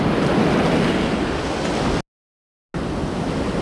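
Shallow surf washing and foaming around the legs, with wind buffeting the microphone. The sound drops out completely for under a second about two seconds in.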